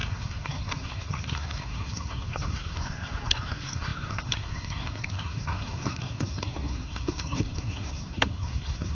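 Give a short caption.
Puppies lapping milk from a shallow plastic dish: a long run of small wet clicks.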